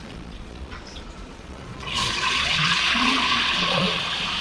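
Kitchen tap turned on about halfway through, water running steadily into a sink with an even rushing hiss. Before it there are only a few faint clicks.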